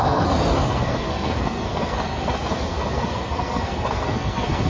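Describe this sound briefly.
LNER InterCity 225 electric train, a locomotive hauling Mark 4 coaches, passing close at speed with a rushing wheel-and-rail noise and rhythmic clatter over the rail joints.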